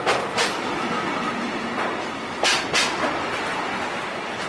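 Container flat wagons of an intermodal freight train rolling past with a steady rumble, broken by sharp clicks in pairs as each wagon's wheels cross a rail joint, a pair about every two and a half seconds.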